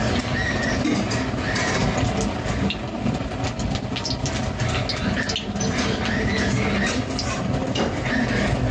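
Gram-flour batter being worked by hand in a steel bowl, with light clinks of bangles against the bowl. Behind it runs the steady noise and scattered crackle of a wood fire burning in a clay stove under a pan of heating oil.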